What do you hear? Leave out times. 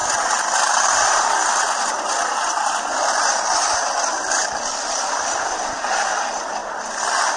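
Engines of a group of motorcycles riding by, played from a video through a smartphone's small speaker: a steady, thin-sounding engine noise with little low end.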